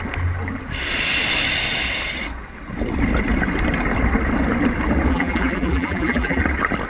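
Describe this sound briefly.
Scuba diver breathing through a regulator: a short hissing inhale.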